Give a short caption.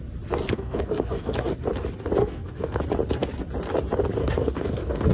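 Pet foxes making soft, low vocal sounds in stretches while one is having its belly rubbed, over rustling of fur and clothing and small clicks from the handling.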